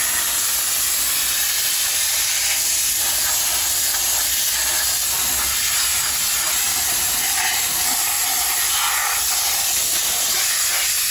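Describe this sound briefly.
Grant's handheld steam cleaner jetting 200-degree steam onto a dirty alloy wheel, a steady unbroken hiss that keeps going for the whole stretch.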